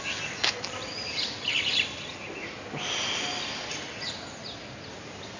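Birds chirping in short calls every second or so over faint outdoor background noise, with a single sharp click under a second in.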